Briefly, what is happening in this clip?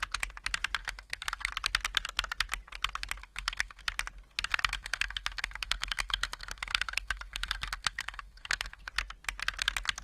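Fast typing on a handwired mechanical keyboard with Halu Halo linear switches and flat 3D-printed keycaps: a dense, quick run of key clacks with a few brief pauses.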